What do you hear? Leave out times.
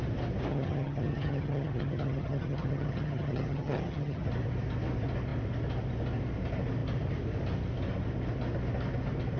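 Old Frick circular sawmill running, its power unit and spinning blade making a steady low drone with no rise or fall in load.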